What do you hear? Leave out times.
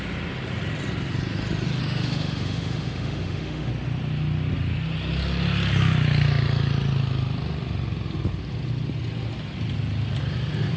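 Steady low rumble of a Boeing 737-800's CFM56 jet engines as the airliner flies over.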